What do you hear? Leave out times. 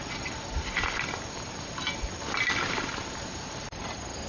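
A shovel digging into dry, loose earth.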